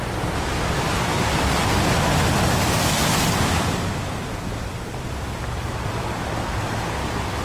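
Small waves washing onto a pebble beach, with some wind on the microphone. The rush swells and peaks about two and a half seconds in, then settles to a steady wash.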